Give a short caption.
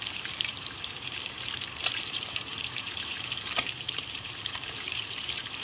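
Whole sardines shallow-frying in oil in a non-stick frying pan: steady sizzling, peppered with small crackles and pops of spitting oil. The oil is still sizzling, which by the cook's own rule means the fish are not yet done.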